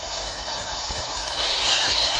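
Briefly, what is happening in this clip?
Static hissing steadily from a Uniden handheld CB radio's speaker with the squelch open between transmissions.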